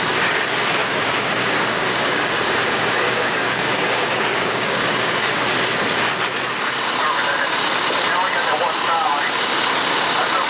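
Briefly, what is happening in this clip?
Fire apparatus engines and pumps running steadily under the rush of hose streams, with indistinct voices mixed in.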